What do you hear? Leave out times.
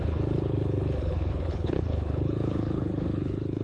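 2008 Honda TRX400EX quad's single-cylinder four-stroke engine running under way on a gravel trail, its revs rising and falling repeatedly, with rattling from the machine over the rough ground.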